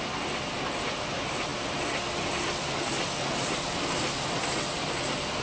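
1997 Mitsubishi six-colour sheetfed offset printing press running at production speed, a steady rhythmic mechanical clatter with a hiss over it.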